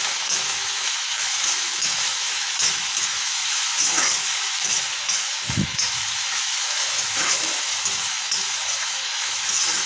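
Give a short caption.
Chopped onions and tomato sizzling in hot oil in an iron kadai, with a steady hiss.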